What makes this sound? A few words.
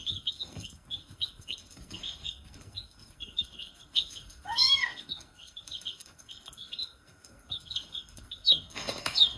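chick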